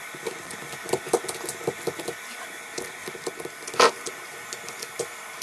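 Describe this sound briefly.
Small repair tools scraping and clicking against a smartphone's body: a run of irregular light clicks and scrapes over a steady hiss.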